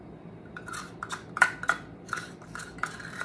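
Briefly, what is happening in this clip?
Scraping and clicking of a thin stick or palette knife against a small plastic paint cup as acrylic paint is scooped out and dabbed on: a few faint strokes.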